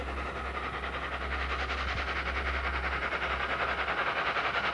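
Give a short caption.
Two steam locomotives, a J27 0-6-0 and a Cockerill vertical-boiler tram engine, working a three-coach train on the approach.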